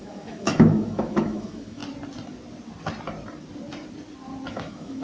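Small clicks and knocks of hands, tools and loose screws on the wooden frame of a balance's glass case and the tabletop while it is being unscrewed, with one louder knock about half a second in. A faint steady hum runs underneath.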